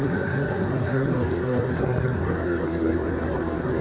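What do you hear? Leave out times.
Motorcycle engine running steadily while being ridden, its note shifting in pitch a few times as the speed changes.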